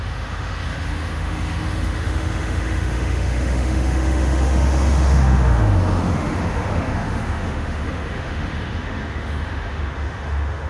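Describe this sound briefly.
Alenia C-27J Spartan's twin Rolls-Royce AE 2100 turboprops running as the aircraft rolls along the runway: a steady low propeller drone with a high turbine whine that slides up and down in pitch.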